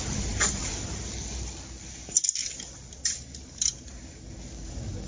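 Indoor shop ambience: a steady low rumble with a few short, sharp clicks, most of them between about two and four seconds in.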